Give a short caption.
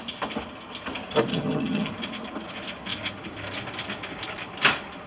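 Narrow-gauge steam locomotive and its carriages pulling away past at low speed: wheels clicking and clattering over rail joints and points.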